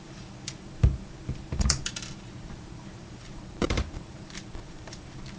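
Scattered plastic clicks and knocks from a laptop's plastic case being handled and turned over on a desk, with a few heavier knocks among the light clicks.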